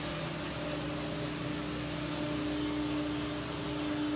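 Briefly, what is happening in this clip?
Machinery of an oat roasting and flaking line running: electric motors and conveyors give a steady hum with one constant tone, under a broad even hiss.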